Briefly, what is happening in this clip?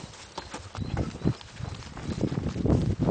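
Footsteps running on grass.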